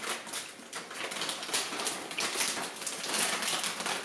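Irregular crackling and crinkling from food being cooked and handled in a kitchen: a stream of short scratchy noises.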